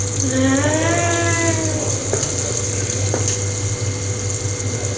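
Moong dal vada batter sizzling as it deep-fries in hot oil, a steady crackling hiss. About half a second in, one drawn-out pitched call rises and falls for about a second and a half. A few light clicks follow a little later.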